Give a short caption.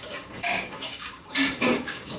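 Eating by hand from a steel plate: scattered sharp clinks and scrapes of fingers and food against the metal plate, about five in all.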